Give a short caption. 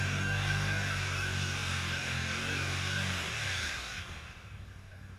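ATV engine running steadily as the quad churns through muddy water.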